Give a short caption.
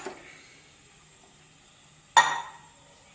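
Metal ladle stirring and scraping in a metal cooking pot.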